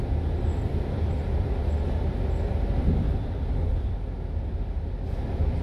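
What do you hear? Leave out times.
Cabin noise of a MAN A95 double-decker diesel bus under way: a steady low drone of engine and road.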